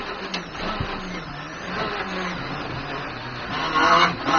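Rally car's engine heard from inside the cabin, running at low revs off the throttle while the car slows for a corner, with a few faint knocks. Near the end it revs up under acceleration, with a brief dip in the sound, typical of a gear change.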